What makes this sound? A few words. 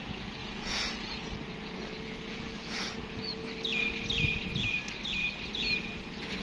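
bird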